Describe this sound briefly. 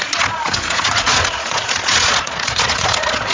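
Gift packaging crinkling and rustling as a present is unwrapped, with quick irregular crackles.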